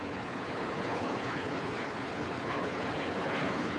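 Steady outdoor rushing noise with no distinct events.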